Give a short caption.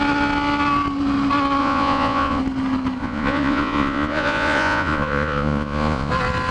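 Yamaha XJ6's inline-four engine running hard at highway speed.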